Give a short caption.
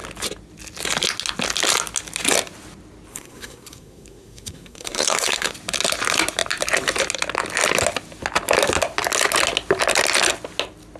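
Pink slime being peeled out of the cells of a thin clear plastic tray: crinkling plastic and sticky tearing sounds.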